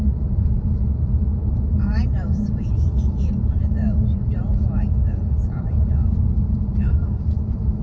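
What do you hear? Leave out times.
Steady low road and engine rumble heard inside the cabin of a car driving along at road speed.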